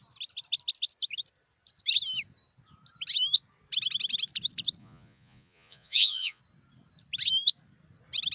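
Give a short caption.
European goldfinch singing: repeated phrases of quick, high twittering separated by short pauses.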